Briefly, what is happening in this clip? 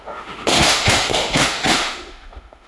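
9mm blowback pistol-caliber carbine firing rapid shots, about eighteen in all, in quick pairs and strings of up to six.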